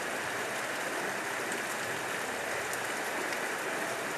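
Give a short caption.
Heavy rain pouring onto a flooded dirt street, with muddy runoff rushing steadily.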